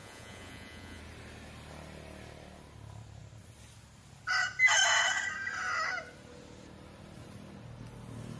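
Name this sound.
rooster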